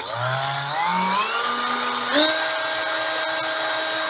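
Electric drill spinning a 3D-printed cord maker to twist four strands of yarn together into a cord. Its motor whine climbs in pitch as it speeds up over about two seconds, then holds steady.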